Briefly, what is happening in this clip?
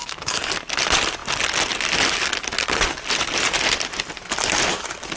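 Clear plastic bag of spoiler mounting hardware (bolts, brackets, tape) crinkling and rustling as it is handled and turned over in the hands.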